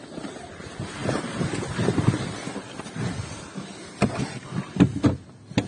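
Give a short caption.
Rustling, shuffling and a few sharp clicks and knocks of someone climbing into the driver's seat of a car through the open door; the engine is not running.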